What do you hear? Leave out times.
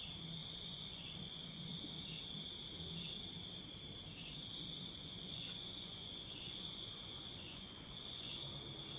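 Night forest chorus of insects and frogs.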